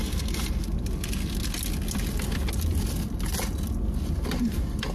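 Paper burger wrapper crinkling in short, scattered rustles as it is peeled back and the burger is eaten, over a low steady hum.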